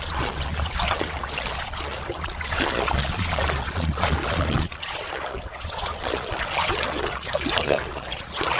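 Muffled water sloshing and bubbling around a phone held in the sea, with irregular crackles and a low rumble that cuts off about four and a half seconds in.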